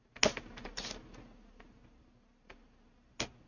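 Tarot cards being dealt out of the hand onto a cloth-covered table: a few faint, short card snaps and slides, the sharpest about half a second in, another just after a second and two more late on.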